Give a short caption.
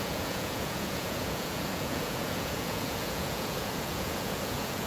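Rain-swollen creek rushing over boulders in white-water rapids: a loud, steady roar of water, high after a downpour.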